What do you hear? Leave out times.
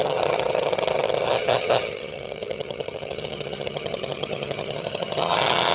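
Two-stroke chainsaw mostly idling while bucking a cherry log, revved up and back down in short throttle blips several times.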